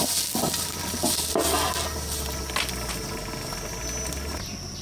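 A metal lid clanks down onto a wok of stew just at the start, followed by two more sharp knocks, over the sizzling hiss of the stew cooking underneath. The hiss thins out near the end.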